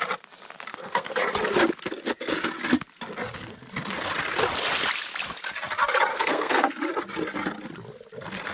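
Water and ice slush sloshing and splashing in a freshly drilled ice-fishing hole as the hand auger is lifted out and the slush is scooped out with an ice skimmer.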